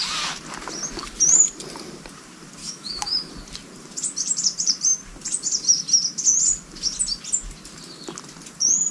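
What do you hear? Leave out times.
Small birds chirping.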